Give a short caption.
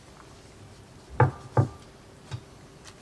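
Kitchen clatter while burritos are laid in a glass casserole dish.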